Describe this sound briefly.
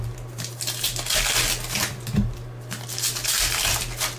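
Foil wrappers of Donruss Optic baseball card packs crinkling and tearing as packs are opened and handled, in irregular clusters of crackles, over a steady low hum.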